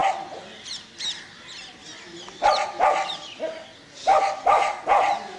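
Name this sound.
dog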